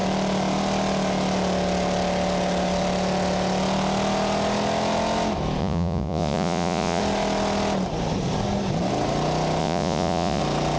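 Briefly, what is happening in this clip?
Pure Stock dirt-track race car's engine heard from inside the cockpit, running at high revs. The revs dip briefly several times and climb back each time as the driver lifts off for the turns, over steady road and wind noise.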